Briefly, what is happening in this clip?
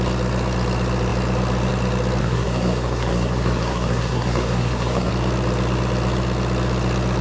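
1958 Massey Ferguson 35's four-cylinder engine running steadily under load as the tractor pulls a cultivator across the field.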